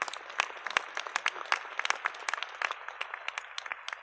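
Audience applause: many hands clapping at once, steady throughout.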